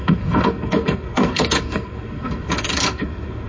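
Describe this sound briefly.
Scattered small clicks and a few short scraping rustles as a hand works a small tool among the fuses and plastic parts of a pickup's under-hood fuse box.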